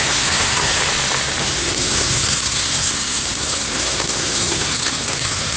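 Pork sizzling and crackling on the hot domed grill of a moo kratha pan, with the broth around it at a bubbling boil: a steady dense sizzle full of small pops.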